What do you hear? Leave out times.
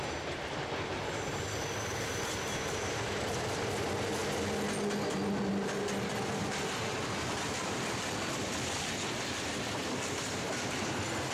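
A freight train of loaded open wagons, hauled by a Romanian class 40 electric locomotive, passes close by with a steady, loud rolling rumble of steel wheels on the rails.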